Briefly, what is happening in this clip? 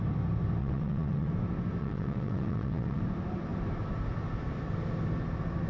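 Steady low wind rumble on the microphone of a camera riding along a road.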